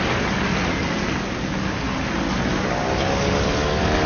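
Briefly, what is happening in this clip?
Steady hiss of rain and car tyres on a wet street.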